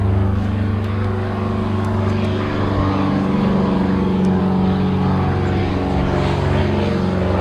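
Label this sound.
propeller airplane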